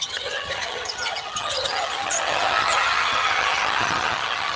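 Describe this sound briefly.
Basketball being dribbled on a hardwood court under the steady hum of an arena crowd.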